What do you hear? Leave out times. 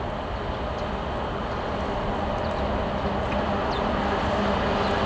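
Twin-section 2M62UM diesel locomotive approaching light along curving track, its diesel engines running with a steady hum that grows louder as it nears.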